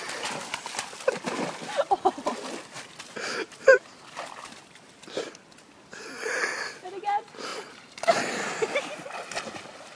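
A Portuguese water dog splashing as it wades out of a pond, then a sudden louder splash about two seconds before the end as it jumps back into the water, with indistinct voices in between.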